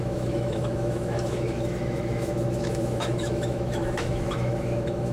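La Pavoni Cellini espresso machine humming steadily, with scattered faint ticks and clicks.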